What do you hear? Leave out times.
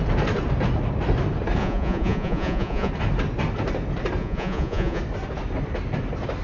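Freight cars of a Canadian National train rolling across a steel deck-girder railway bridge.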